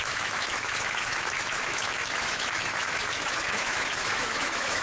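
Audience applauding, a dense and steady wash of many hands clapping.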